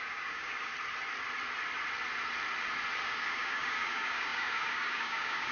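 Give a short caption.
N scale model train, a pair of locomotives pulling Procor tank cars on metal wheels, running past on the track: a steady whirring of motor and wheels on rail that grows slightly louder as it approaches.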